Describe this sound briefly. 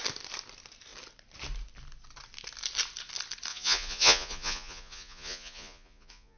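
Trading card packs being torn open by hand and their wrappers crinkled.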